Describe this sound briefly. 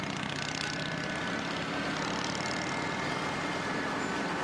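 Heavy diesel road-paving machinery running steadily: a continuous engine drone with a steady hum of several tones.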